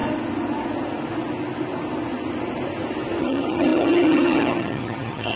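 Steady background road traffic noise, swelling louder about three and a half seconds in as a vehicle passes.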